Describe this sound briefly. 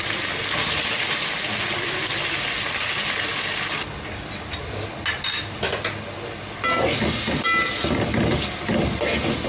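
Chopped raw chicken breast sizzling in hot oil in a metal pot.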